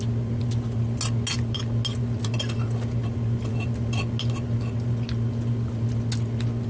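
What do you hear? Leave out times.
Spoons and forks clinking now and then against plates and bowls as people eat, in scattered clusters of sharp clicks. A steady low hum runs underneath.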